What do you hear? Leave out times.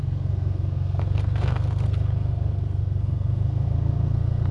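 A 7-seater SUV's engine idling with a steady low hum as its tyre slowly rolls over a durian, the spiky husk cracking and crunching under the weight. A few sharp crackles come through it.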